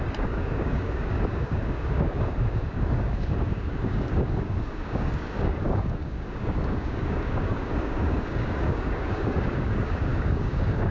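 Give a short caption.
Steady wind rushing over a body-worn action camera's microphone on a moving electric motorbike, over a low rumble of tyres on pavement and a faint steady hum.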